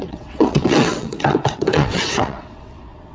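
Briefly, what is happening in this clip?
Handling noise close to the microphone.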